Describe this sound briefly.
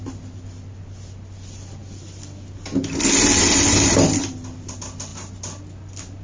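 Industrial sewing machine stitching a folded waistband onto fabric in three short runs.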